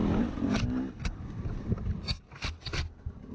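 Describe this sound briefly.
Husqvarna TE300 two-stroke enduro motorcycle engine revving in repeated surges on and off the throttle, punctuated by many sharp knocks and scrapes as the bike works over rough trail.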